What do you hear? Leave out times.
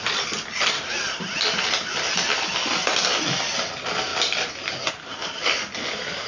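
Czechoslovakian wolfdog puppies at play.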